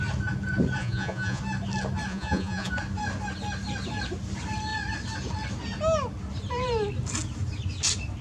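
Chickens clucking in the background, with a long run of quick repeated peeping notes and a few falling squeaky calls about six seconds in.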